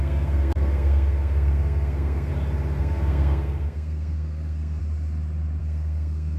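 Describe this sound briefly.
Passenger ferry's engine running with a steady low drone, heard from aboard the boat.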